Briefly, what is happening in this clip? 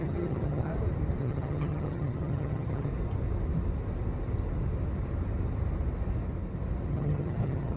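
Steady rumble of a passenger train running at speed, the wheels on the rails heard from inside the coach.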